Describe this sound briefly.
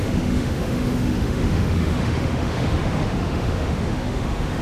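Large ocean waves breaking: a loud, steady rush of crashing surf and churning white water.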